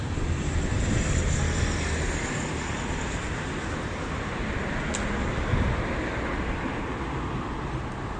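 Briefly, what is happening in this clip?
Steady road traffic noise: car engines and tyres running past in a continuous wash, with a faint low engine hum and no single loud event.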